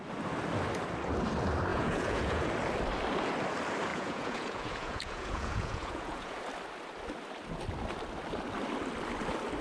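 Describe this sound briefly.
Small sea waves washing in over low rocks at the water's edge: a steady rush of surf that swells and eases.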